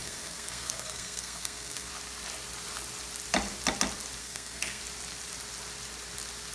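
Butter sizzling and crackling in a frying pan with chopped nuts, bacon and prunes, a steady hiss. A few sharp taps of the spatula against the pan come about three and a half seconds in.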